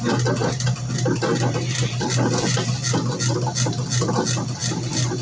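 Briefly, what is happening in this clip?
Worn, wobbly ceiling fan running, its motor humming steadily under a constant irregular clicking and ticking. The fan is very noisy, which its owner puts down to nearly two decades of wear and little maintenance.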